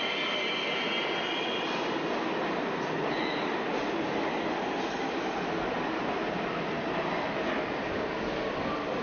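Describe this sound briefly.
New York City Subway train pulling into an underground station.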